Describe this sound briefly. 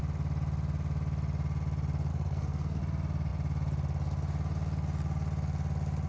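Honda track-drive snowblower's engine running steadily while the machine climbs aluminum loading ramps into a pickup bed.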